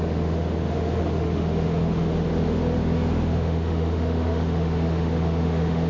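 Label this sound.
aircraft engine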